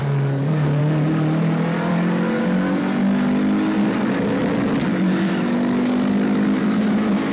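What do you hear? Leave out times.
Tuned Renault Clio's engine driven hard on a race track, heard loud from inside the cabin, its revs climbing and falling again and again through gear changes and corners.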